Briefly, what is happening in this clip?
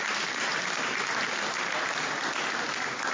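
Audience applauding.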